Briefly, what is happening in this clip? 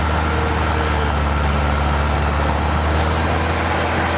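Diesel engines of a bulldozer and dump truck running steadily.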